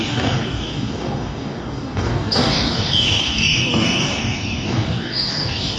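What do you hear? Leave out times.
Handball bouncing on a wooden sports-hall floor, with sharp thuds from passes and dribbles and repeated high squeals of indoor shoes as players cut and stop, echoing in a large hall.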